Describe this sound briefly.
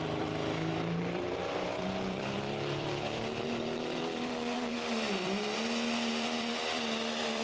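Diesel pickup pulling a sled, its engine running flat out.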